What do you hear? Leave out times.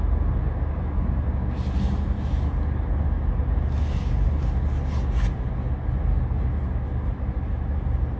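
Steady low rumble of city street traffic.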